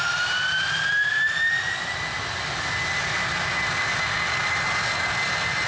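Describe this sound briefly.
Lockheed C-5M Super Galaxy's four General Electric F138 (CF6-80C2) turbofans spooling up to takeoff thrust as the aircraft rolls down the runway.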